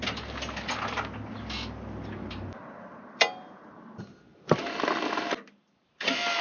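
Tow tug at work: a steady low hum, then two sharp clicks as its toggle switches are flipped, then a motor running with a steady whine near the end.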